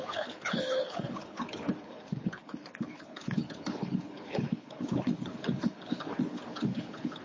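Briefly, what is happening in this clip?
Vintage tractor engine chugging slowly with a steady, even knock.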